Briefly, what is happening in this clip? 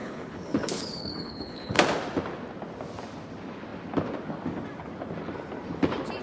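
Fireworks going off.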